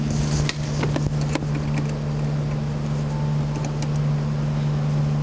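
A steady low mechanical hum, with a few light metallic clicks as a short flat-tip screwdriver works the band clamp on the throttle body's rubber air inlet.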